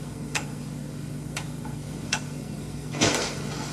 Sound effects > Objects / House appliances
Grandmother clock - family heirloom. Ticking, then full Westminster chimes, then strikes 12. Original field recording with no adjustments. Top casing was off the clock so you can also hear some of the gears and fly-wheel clicking.